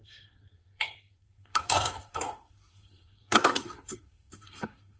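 Grey plastic lid of a Thermomix being set on the steel mixing bowl and locked into place, giving a few sharp clicks and clatters with quiet gaps between them.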